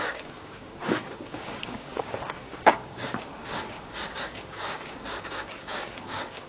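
Dry-erase marker drawing short vertical lines on a whiteboard: faint strokes that come quicker in the second half, about two or three a second, with one sharper tap about two and a half seconds in.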